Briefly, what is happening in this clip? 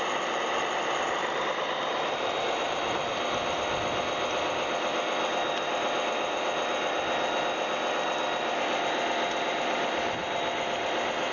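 Radio-controlled model fire trucks running: a steady, even whir of small motors with an engine-like drone, unchanging throughout.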